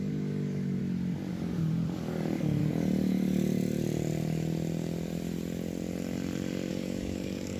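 Motorcycle engines running as several motorbikes ride past on a road. One passes close about two and a half seconds in, the loudest point, and its engine note shifts as it goes by. The others carry on behind it.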